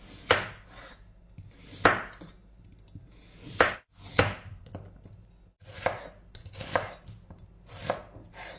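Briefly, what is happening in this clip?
Large chef's knife chopping carrots and onion on a wooden cutting board.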